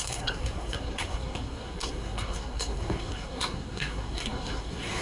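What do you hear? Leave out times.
A person eating braised pork knuckle: wet chewing and lip-smacking, with a dozen or so sharp, irregular mouth clicks.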